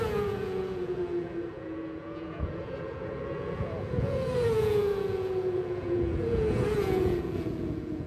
Brands Hatch GP Circuit, West Kingsdown, Longfield, UK - WSB 2003 ... Supersports ... FP ...
WSB 2003 ... Supersports ... free practice ... one point stereo to minidisk ... date correct ... time not so ..?